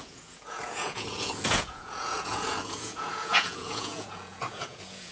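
Raccoons growling and snarling at one another over food, a rough low throaty sound that runs on through most of the stretch, with two sharp knocks about one and a half and three and a half seconds in.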